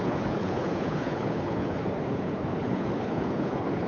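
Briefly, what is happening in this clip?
Steady wash of sea surf and waves.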